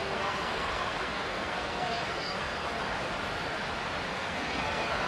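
Steady murmur of a large ballpark crowd between pitches, an even wash of noise with no single sound standing out.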